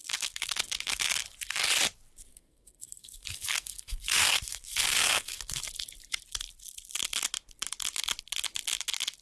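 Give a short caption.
Wide hook-and-loop (Velcro) tape being peeled apart by hand in repeated crackling tears, the hooks ripping free of the loops.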